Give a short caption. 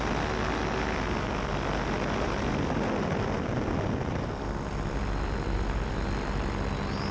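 Paramotor engine and propeller running steadily in flight.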